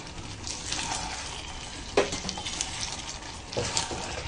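Fried chicken pieces being stirred into bubbling gravy in a frying pan with a silicone spatula: a steady sizzle, with a few sharp knocks of the spatula against the pan, the loudest about two seconds in.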